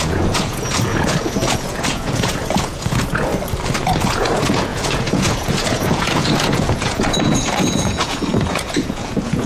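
Horse hooves clip-clopping, a continuous run of hoofbeats on hard ground.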